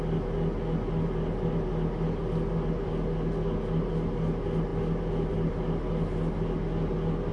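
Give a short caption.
A steady, unchanging electrical hum.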